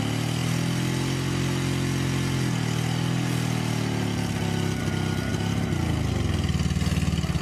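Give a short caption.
Car engine held at steady high revs.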